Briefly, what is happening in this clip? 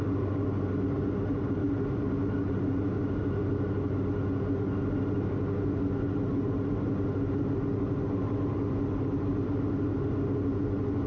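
Diamond DA42 twin's engines and propellers droning steadily in flight, a constant low hum with no change in pitch or power.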